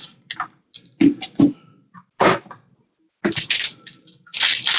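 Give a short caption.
Cardboard trading-card box being opened with scattered sharp crackles and snaps.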